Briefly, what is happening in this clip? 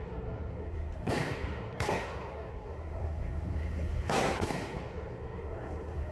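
Blank rifle shots in a staged battle.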